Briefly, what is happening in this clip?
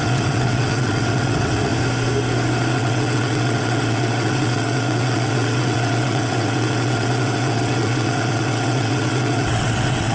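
Metal lathe running with a steady hum, turning a nut blank in its chuck while the cutting tool shapes its outside.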